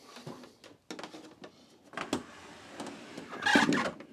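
A heavy Commodore PET computer being turned around on a wooden workbench: several knocks and clunks of its case, then a louder, longer scrape near the end.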